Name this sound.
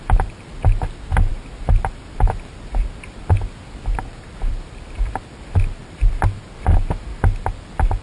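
footsteps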